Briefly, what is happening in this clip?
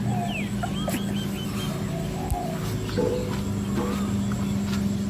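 Scattered short animal calls over a steady low hum.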